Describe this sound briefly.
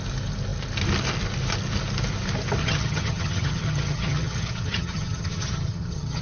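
Water running and trickling over dried taro leaves in a stainless steel mesh strainer, with a crackly rustle of the leaves and a few louder rustles as a hand turns them.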